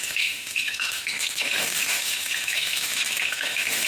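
Whole peeled garlic cloves frying in hot oil in a wok: a steady sizzle with a dense crackle of small pops as more cloves are dropped in by hand.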